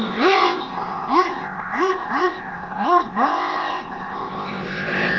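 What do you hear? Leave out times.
Kyosho Inferno ST nitro RC truck's Dynamite .26 glow engine with an aftermarket tuned pipe, revving in quick throttle blips that sweep sharply up and down in pitch, dropping back to a steady idle between them, with longer high-rev runs in places.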